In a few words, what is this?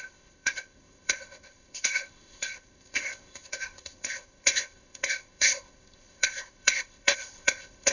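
cooking pot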